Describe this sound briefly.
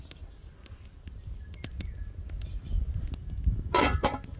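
Birds chirping and a wood fire crackling with small, sharp pops.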